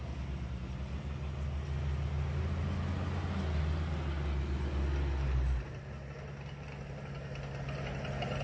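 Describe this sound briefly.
Heavy diesel earthmoving machinery running steadily.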